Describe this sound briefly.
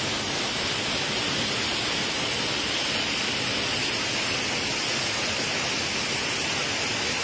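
Waterfall pouring into a pool close by: a loud, steady rush of water with no rhythm.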